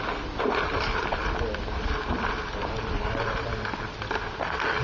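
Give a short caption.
Footsteps on rough ground mixed with rustling handling noise from a handheld camcorder.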